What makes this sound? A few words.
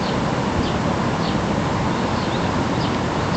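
chirping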